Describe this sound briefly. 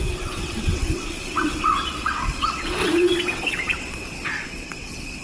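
Outdoor ambience of birds chirping and calling at intervals, over a low, gusting rumble of wind on the microphone.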